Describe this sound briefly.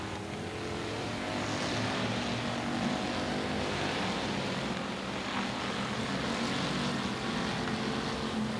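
Engines of several stock cars racing on a dirt oval track, running hard together, their pitch rising and falling as they accelerate and lift through the corners.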